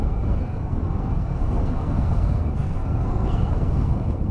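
Onboard sound of a Yamaha sport motorcycle being ridden: the engine runs steadily under a low wind rumble on the microphone.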